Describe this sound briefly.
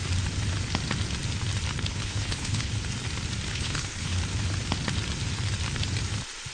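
Bacon frying: a steady sizzle with frequent small pops and crackles.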